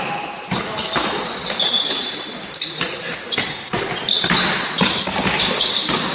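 A basketball bouncing on the floor of a large sports hall during play, with many separate knocks, and sneakers squeaking on the floor.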